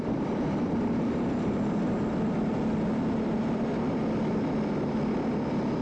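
ATV (quad bike) engine running steadily under way, its even drone mixed with a rushing noise.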